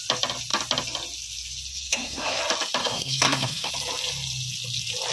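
Small turmeric-and-masala marinated fish shallow-frying in oil on a flat pan: a steady sizzle with scattered crackles and pops.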